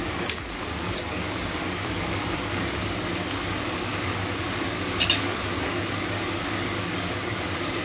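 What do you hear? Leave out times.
Steady, loud droning hum of kitchen noise over a pot of vegetables boiling on a gas stove.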